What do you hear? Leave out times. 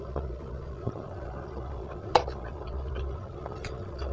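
Close-miked eating sounds: soft chewing and small mouth clicks over a steady low hum.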